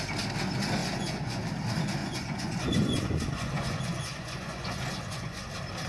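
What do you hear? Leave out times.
Tractor diesel engine running while towing a small square baler that picks up and bales straw.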